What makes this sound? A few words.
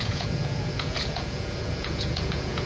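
clicks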